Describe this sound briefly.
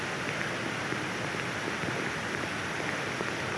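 Muddy floodwater rushing down a street, a steady, even rush of water.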